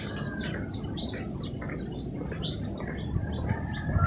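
Birds chirping in short, scattered calls over a low background rumble.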